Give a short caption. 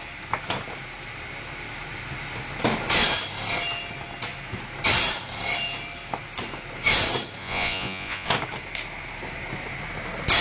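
Table saw with a circular blade cutting pallet-wood boards into blocks.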